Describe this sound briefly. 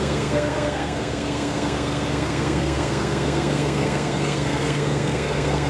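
Class 52 'Western' diesel-hydraulic D1015 working steadily under power, its twin Maybach diesel engines giving an even drone, heard from a coach of the train it hauls over the rumble of the wheels on the rails.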